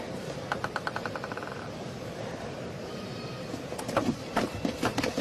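Arena crowd murmur with a quick run of table tennis ball bounces, about ten clicks a second, about a second in. From about four seconds in a rally starts: sharp, irregular clicks of the celluloid ball striking the paddles and the table.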